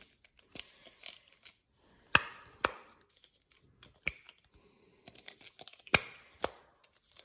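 Imitation Simpl Dimpl silicone fidget toy with its two bubbles pushed through by thumb, giving about a dozen irregular soft pops. The strongest come near two and a half seconds in and again about six seconds in. The imitation's softer silicone gives a lower, less crisp pop than the original.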